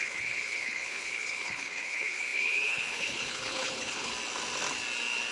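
Electric hand mixer running steadily as its beaters whip cake batter, a motor drone with a high whine that rises slightly in pitch about halfway through.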